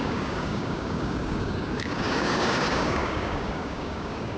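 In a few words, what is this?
surf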